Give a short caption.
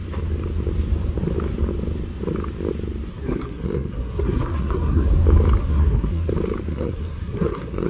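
Domestic cat purring steadily in a continuous run of pulses while being scratched on the head and behind the ear.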